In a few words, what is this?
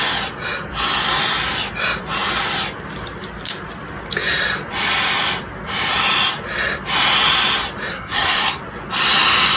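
blowing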